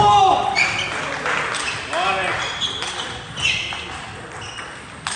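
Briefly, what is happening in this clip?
Table tennis ball clicking off bats and the table in rallies, with a few louder knocks.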